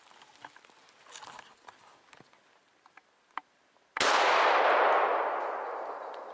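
A single shotgun shot from an MP-233EA about four seconds in, its report ringing out through the forest and dying away over about three seconds. Before it there are only faint rustles and small clicks.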